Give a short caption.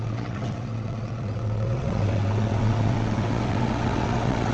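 Diesel engine of a JCB 3DX backhoe loader running steadily under working load while it spreads and levels loose soil.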